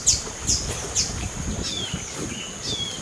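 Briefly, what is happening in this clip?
Rainforest ambience.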